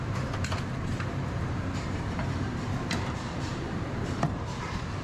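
A few sharp clicks and clinks of plastic serving tongs against steel buffet pans as ribs are picked up, over a steady low background hum.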